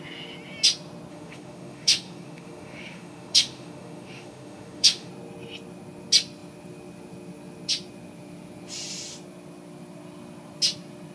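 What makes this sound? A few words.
mockingbird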